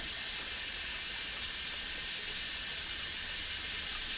泉源橋, 大溪區承恩路 - On the bridge
Stream sound, Cicada cry, Traffic sound, On the bridge